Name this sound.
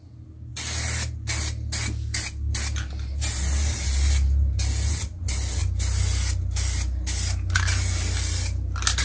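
spray can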